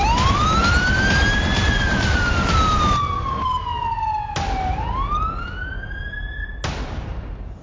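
Ambulance siren wailing: the pitch sweeps up for about two seconds, slides slowly down, then sweeps up again near the end.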